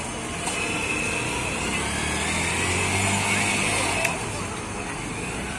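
Street traffic noise with a motor vehicle's engine passing close, its rumble swelling and loudest about three seconds in, over a steady hum of traffic.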